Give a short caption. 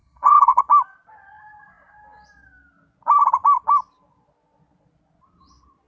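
Zebra dove (perkutut) cooing.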